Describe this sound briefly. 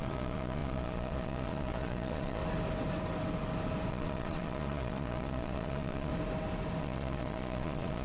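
Helicopter in steady cruising flight, heard from inside the cabin: engine and rotor noise as a constant drone over a low rumble, with a few steady whining tones.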